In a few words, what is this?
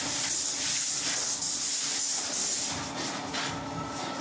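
spray gun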